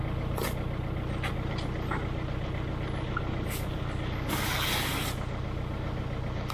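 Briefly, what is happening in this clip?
All-terrain vehicle's engine running steadily, with several short hissing bursts and a few sharp knocks over it.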